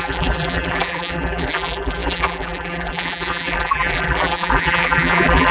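Riding a hybrid bicycle: a low rumble of wind on the microphone, with scattered sharp metallic clicks and clinks from the bike, two of them ringing briefly. A rush of noise swells over the last second or so.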